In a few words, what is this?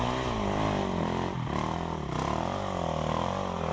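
dirt bike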